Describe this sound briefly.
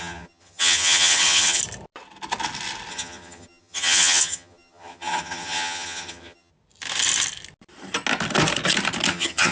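Hard wax beads rattling and clattering as a metal scoop digs into a drawer of them and pours them into a metal wax-warmer pot. The sound comes in a run of separate bursts with short pauses between.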